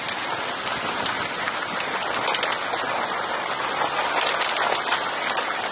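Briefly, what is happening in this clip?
Car tyres rolling over a loose gravel road: a steady crunching hiss with many small stone clicks and pings.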